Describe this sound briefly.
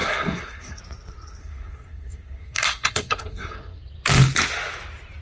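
Ruger 10/22 .22 LR rifle converted to fire full-auto from an open bolt, firing short bursts of rapid shots.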